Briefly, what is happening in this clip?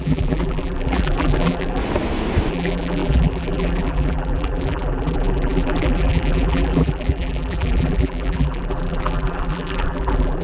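Heavy wind buffeting on the action-camera microphone as a 29er mountain bike rolls fast down a rocky dirt trail, with constant tyre rumble and frequent knocks and rattles of the bike over stones and roots.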